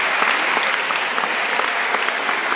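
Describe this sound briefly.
Audience and cast applauding: steady, dense clapping that holds at an even level throughout.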